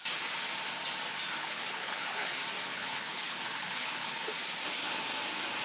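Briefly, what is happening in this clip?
Beef patties sizzling on a hot flat-top griddle.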